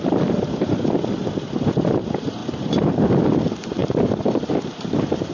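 Gusty wind buffeting the camera microphone, a low rumbling rush that surges and eases every second or so.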